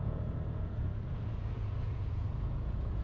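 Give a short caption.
Motor scooter engine running steadily while riding, with wind rushing over the microphone.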